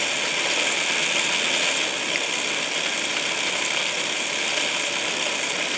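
Oxford Rail OO gauge Adams Radial tank model locomotive running on a rolling road at low power: a faint, steady running noise from its small electric motor and driving wheels turning on the rollers.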